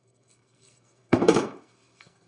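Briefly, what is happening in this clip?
Handling noises as an SD card is put back into a DSLR camera.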